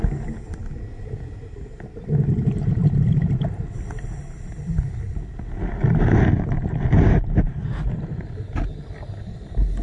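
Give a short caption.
Scuba diver breathing through a regulator underwater.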